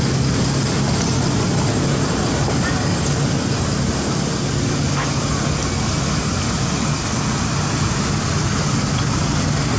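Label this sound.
traffic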